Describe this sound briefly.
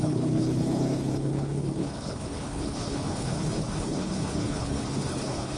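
Golf VII R's turbocharged four-cylinder engine heard from inside the cabin at track speed on a wet road. The engine note sinks as the car slows for a corner.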